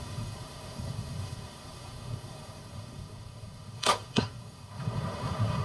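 Compound bow shot: a sharp crack as the string is released about four seconds in, followed about a third of a second later by a quieter thwack of the arrow striking the target.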